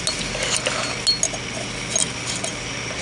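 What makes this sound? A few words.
plastic container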